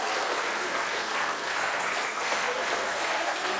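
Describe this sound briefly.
A live audience applauding steadily.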